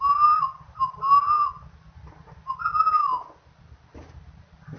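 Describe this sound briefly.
Caged spotted dove cooing.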